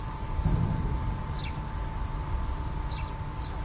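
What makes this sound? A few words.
insect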